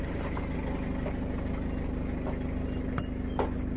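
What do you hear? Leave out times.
Car engine and tyre rumble heard from inside the cabin while driving slowly, a steady low hum.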